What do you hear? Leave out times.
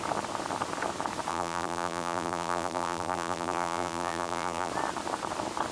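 Water boiling in a small pot on a SOTO Windmaster gas-canister stove: a dense, steady crackle of bubbling.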